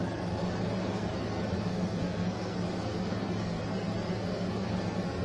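A steady low hum under an even hiss, the sound of a running fan or similar room machinery.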